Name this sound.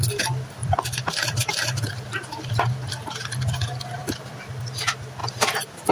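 spoon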